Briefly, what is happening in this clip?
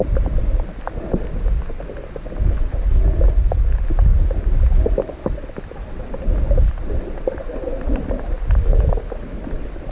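Underwater sound from a camera held below the surface: a loud, muffled rumble and sloshing of moving water against the housing, rising and falling, with gurgling and small clicks.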